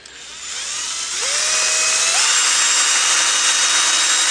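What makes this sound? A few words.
drill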